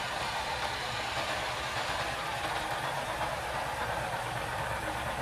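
Underfloor diesel engines of a Class 143 Pacer railcar unit running steadily with a low, even hum, typical of the unit idling at the platform.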